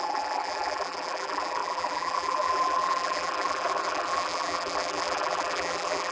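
Go-kart engine pulling hard under acceleration, its pitch rising slowly and steadily as the kart gathers speed, under a steady rush of wind noise.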